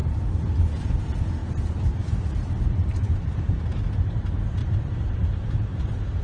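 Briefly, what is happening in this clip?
Steady low rumble of a car driving, heard from inside the cabin: engine and road noise with no distinct events.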